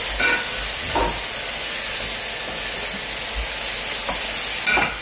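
Bean sprouts sizzling in a hot frying pan over a gas flame, steady throughout, with a few short clacks of a wooden spatula as they are stirred.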